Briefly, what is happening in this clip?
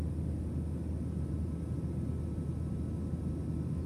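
Cabin noise in a Boeing 737-900ER over the wing during the climb after takeoff: its two CFM56-7B engines and the rushing airflow make a loud, steady, deep rumble with faint steady high tones above it.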